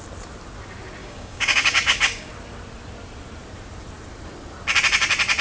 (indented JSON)
{
  "title": "Saint-Martin-de-Nigelles, France - Anxious magpie",
  "date": "2018-07-19 10:50:00",
  "description": "Near the nest, an anxious magpie, because I stay here since ten minutes without moving.",
  "latitude": "48.62",
  "longitude": "1.60",
  "altitude": "130",
  "timezone": "Europe/Paris"
}